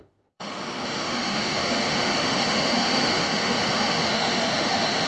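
Handheld gas torch flame hissing steadily as it heats the end of a steel threaded rod to bend it, starting abruptly about half a second in after a few faint clicks.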